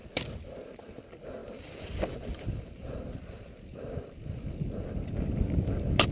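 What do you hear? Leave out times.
Mountain bike ridden fast down a rough forest dirt trail.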